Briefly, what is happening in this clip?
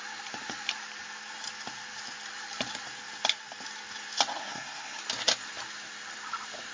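Scattered small clicks and taps of plastic parts being handled as a Sonoff relay module's case is closed and the module is snapped onto a 3D-printed plastic bracket on a desk lamp's arm. Under it runs a faint steady electrical whine whose character changes abruptly a couple of times.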